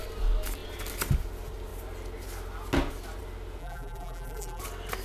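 Tarot cards being handled on a table: a few light clicks and low thumps, then one sharp knock about two and a half seconds in as the deck is handled.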